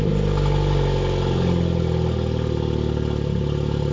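2017 Honda Civic Type R's 2.0-litre turbocharged four-cylinder engine idling steadily, just started for the first time after a Pure550 turbocharger was fitted in place of the failed original; the idle eases slightly lower in level after the first couple of seconds.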